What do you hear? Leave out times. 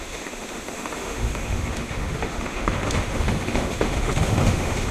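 Mountain bike rolling fast over a rocky trail: tyres crunching and crackling on loose stones and rock, with many small clicks and rattles from the bike, over a steady low rumble.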